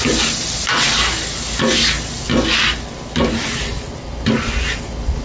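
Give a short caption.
Steel griddle scraper scraping in short strokes across a hot flat-top griddle, with water sizzling as it deglazes the cooked-on chicken residue.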